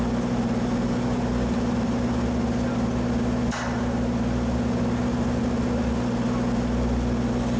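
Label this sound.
angle grinder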